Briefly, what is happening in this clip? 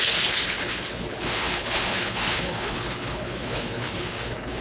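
Broom sweeping wet concrete.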